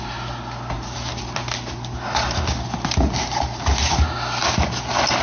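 Packing material in a cardboard shipping box being handled: faint at first, then from about halfway busy rustling and crinkling with several soft knocks.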